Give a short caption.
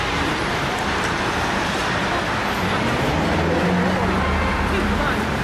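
Busy city street traffic.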